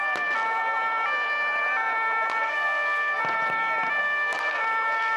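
Two-tone emergency vehicle sirens switching between high and low notes about every three-quarters of a second, over crowd noise, with a few sharp bangs of firecrackers.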